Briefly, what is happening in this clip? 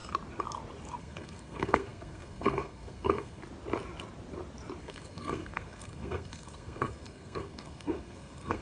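Chalk being bitten and chewed, a steady irregular run of small crisp crunches.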